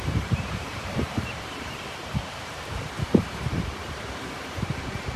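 Wind buffeting the microphone in uneven low gusts, heaviest at the start and easing in the middle, with a sharper bump near the end.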